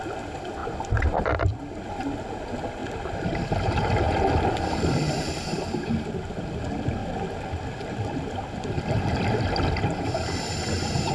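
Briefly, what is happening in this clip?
Underwater scuba breathing through a regulator.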